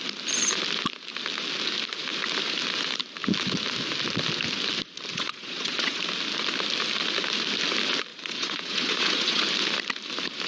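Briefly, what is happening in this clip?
Steady rain falling: a dense, even hiss broken by frequent irregular sharp clicks of single drops striking close by.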